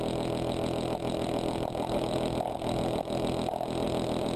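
Airsoft minigun firing one sustained burst: a loud, steady, rapid buzz of BBs fired from its spinning barrel cluster. The gun runs on compressed air.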